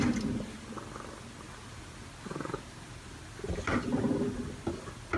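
A cat purring in soft patches, with a sharp click at the start, another about four seconds in and a third near the end.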